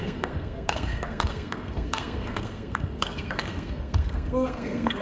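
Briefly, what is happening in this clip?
Table tennis ball being struck back and forth in a rally.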